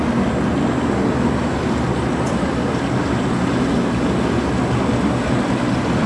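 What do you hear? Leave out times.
Inland motor tanker's diesel engine running as the vessel passes, a steady low drone with water noise.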